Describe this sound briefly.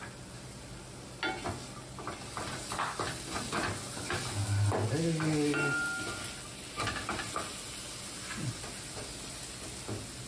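A wooden spatula stirring and scraping a mix of tempoyak, pork crackling and chillies around a granite-coated wok, with sharp scrapes and knocks over a steady sizzle of frying.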